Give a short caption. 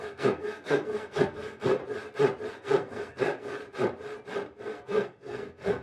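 Japanese ryoba double-edged pull saw, on its coarse rip-tooth edge, ripping along the grain down a tenon cheek in quick, even strokes.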